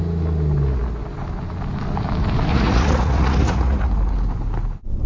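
Jeep Renegade's 1.0-litre three-cylinder petrol engine running as the car drives toward the camera on a gravel road. Its tyre and gravel noise then grows louder as it comes close, and the sound cuts off abruptly about four and a half seconds in.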